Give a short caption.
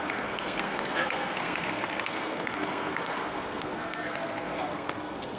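Busy sports-hall ambience: many voices chattering over a faint steady hum, with scattered sharp clicks of table tennis balls striking bats and tables.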